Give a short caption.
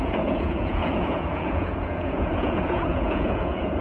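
Freight train of autorack cars rolling past close by: a steady rumble of steel wheels on rail, broken by irregular clacks as the wheels cross rail joints.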